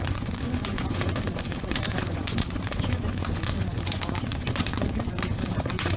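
Crackling fireplace ambience: a wood fire snapping and popping at irregular moments over a low steady rumble, with a few sharper pops in the second half.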